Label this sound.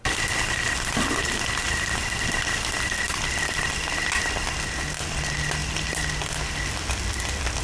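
crackling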